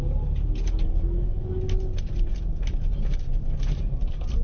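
Inside a moving bus: the engine and road make a steady low rumble, with frequent small rattles and clicks from the bus body and fittings.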